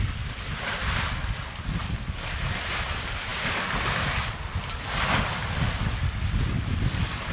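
Water rushing and splashing along the hull of a Contessa 26 sailboat as it moves through open-ocean swells, rising in hissing surges every second or so as waves break past. Heavy wind buffeting on the microphone rumbles underneath.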